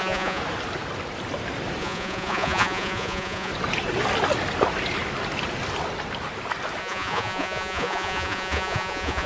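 Shallow stream water rushing and trickling over rocks, with a few small splashes as bare feet wade through it.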